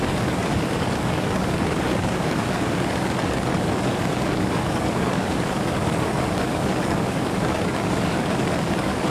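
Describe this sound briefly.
A steady engine drone with a loud, even rushing noise over it, with no change in speed.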